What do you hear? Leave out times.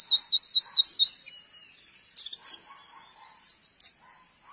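White-eye (pleci) singing.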